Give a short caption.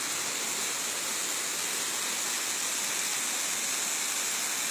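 Spring water gushing out of a rock opening and churning into a pool, a loud, steady rush of whitewater.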